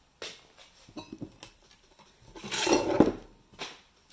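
Short steel pipe offcuts clinking and knocking together as one is picked up from the workbench, with a louder scrape and knock about three seconds in.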